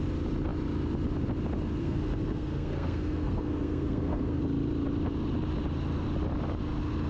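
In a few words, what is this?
motorcycle engine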